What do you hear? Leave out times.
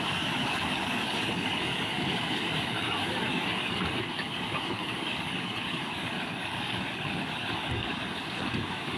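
Floodwater rushing through a breach in an earthen riverbank bund, a loud, steady rush of water. The bund has burst and river water is pouring through the gap.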